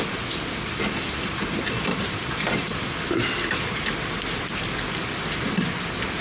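Scattered light metallic clicks and knocks, at irregular intervals, over a steady hiss: parts and tools being handled while the rear beam is pushed into place so its bolts catch the threads.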